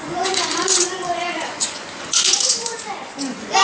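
Thin fried chips crackling in a plastic tub as a hand grabs some, in two short crisp bursts: one about a second in and one past two seconds.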